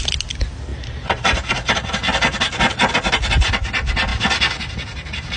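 Touch-up paint pen tip rubbing and tapping on car body paint as it fills a scratch: a run of quick, irregular scratchy ticks that stops shortly before the end.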